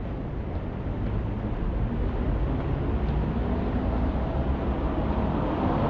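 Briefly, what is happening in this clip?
City street traffic: a steady low hum of passing cars.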